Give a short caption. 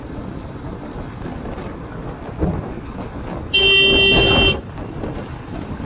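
Steady rumble of road and wind noise while riding through traffic.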